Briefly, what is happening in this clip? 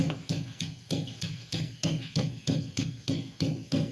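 Wooden pestle pounding fresh coriander, mint and chillies into chutney in a stone kundi mortar.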